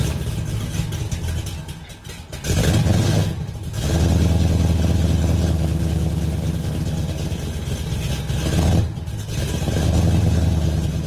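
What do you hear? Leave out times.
Classic Ford Galaxie being cold-started after sitting for a while.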